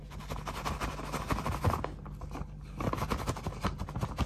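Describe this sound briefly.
A plastic measuring scoop scraping through rice flour in a plastic bag, with the bag crinkling. The sounds are faint, irregular and scratchy, coming in several short stretches.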